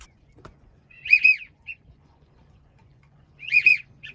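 Two loud whistled duck calls, each a quick pair of high arched notes followed by a short lower peep, about a second in and again near the end, over a faint steady low hum.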